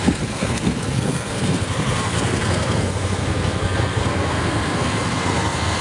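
Steady rush of longboard wheels rolling on asphalt, with wind on the microphone. From about four seconds in, a motorcycle engine's steady hum joins.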